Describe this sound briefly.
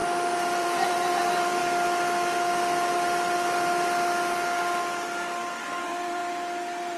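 Homemade air raid siren, an electric fan motor spinning inside a cardboard concrete-form tube with holes cut around it, wailing loudly at a steady pitch over a rush of air.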